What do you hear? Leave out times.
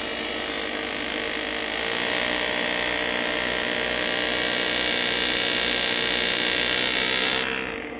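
Power engraving handpiece buzzing with a hiss as a graver cuts into a pewter chalice.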